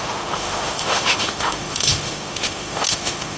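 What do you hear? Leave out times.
Tent pole sections clicking and clinking together as the poles of a Naturehike tent are handled and assembled: irregular sharp clicks.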